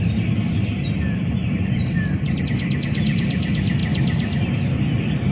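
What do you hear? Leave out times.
Steady outdoor ambience at dawn: a low, even rumble and hum with faint bird calls now and then.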